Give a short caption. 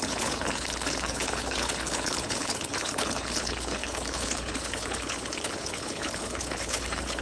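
A pan of pinakbet (pork and vegetables in a little broth) simmering, with faint steady bubbling and many small pops and ticks, over a low steady hum.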